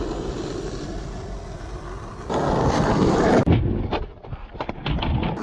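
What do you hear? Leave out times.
Skateboard wheels rolling over concrete and asphalt with a steady rumble, broken by short sharp clacks of the board hitting the ground.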